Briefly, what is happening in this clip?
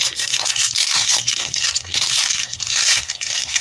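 Bubble wrap and crinkle-cut paper shred crinkling and rustling as a wrapped crystal is handled and lifted out of a packing box, in irregular crackly bursts.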